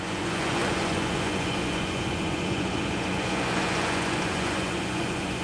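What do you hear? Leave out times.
A boat under way on calm water.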